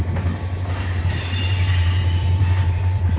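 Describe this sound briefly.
Freight cars being shoved over a rail yard hump: a steady deep diesel locomotive drone throughout.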